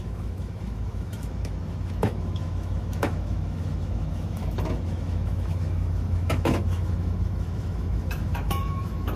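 A steady low hum with a handful of sharp clicks and knocks scattered through it, the loudest about two seconds in and again near six and a half seconds in.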